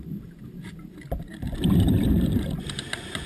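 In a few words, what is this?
scuba bubbles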